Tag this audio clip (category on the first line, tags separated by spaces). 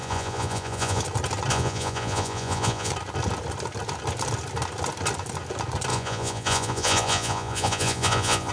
Sound effects > Objects / House appliances
bubble hiss hot ringing Soup steam